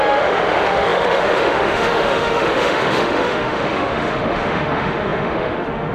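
Boeing 787 Dreamliner's jet engines at takeoff thrust, a steady loud roar as the airliner lifts off and climbs away, slowly fading in the last couple of seconds.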